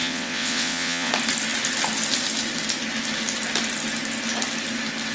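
Breaded chicken cutlet frying in hot oil in a stainless steel skillet: a steady sizzle with scattered small crackles and pops. The sizzle is the sign that the pan and oil are hot enough to sear the breading.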